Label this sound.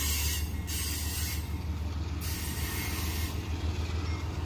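freight train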